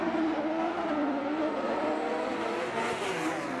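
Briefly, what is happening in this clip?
Several Buggy 1600 class autocross buggies racing on a dirt track, their engines revving up and down over one another.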